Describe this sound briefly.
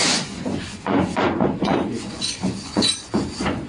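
Irregular metal clanks, knocks and scrapes of hand tools and parts against a Mercedes-Benz Actros truck gearbox casing as it is worked on by hand.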